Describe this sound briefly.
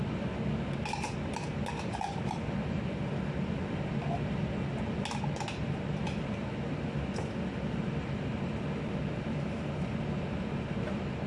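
A metal spoon scooping corn out of a tin can and onto a salad, clinking now and then against the can and the bowl.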